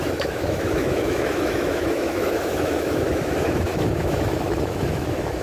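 Steady rush of wind on the microphone over sea surf breaking on a reef, with a fluttering low rumble.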